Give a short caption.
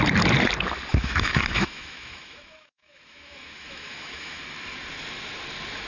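A jump into a canyon pool.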